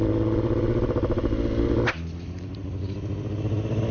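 2006 Suzuki GSX-R1000's inline-four engine running with a steady pulsing note. About two seconds in the sound cuts abruptly to a quieter engine note, which grows louder near the end.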